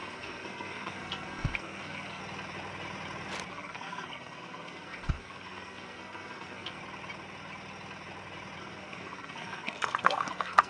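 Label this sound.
birds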